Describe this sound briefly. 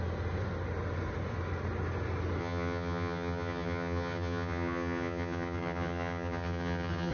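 Shantui DH17 C2 bulldozer running under load as it pushes a pile of earth and stone, growing louder as it comes close.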